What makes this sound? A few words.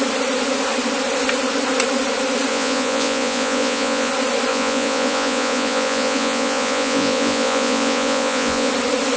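honey bees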